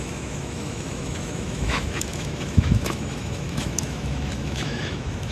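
Small twig fire crackling: a handful of sharp pops and clicks scattered over a quiet steady background.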